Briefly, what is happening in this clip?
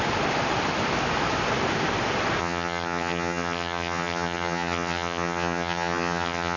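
Steady rushing of water.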